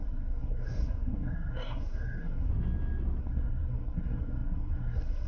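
Small car's engine running, heard from inside the cabin, with a faint parking-sensor beep repeating a bit under twice a second while the car reverses. A brief higher tone sounds once about one and a half seconds in.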